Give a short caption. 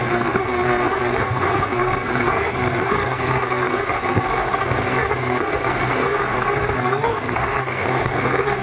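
Unlimited hydroplane's Lycoming T55 turbine engine running at racing speed, heard from an onboard camera together with the rush of wind and water. The drone is loud and steady, with whining tones that waver slightly in pitch.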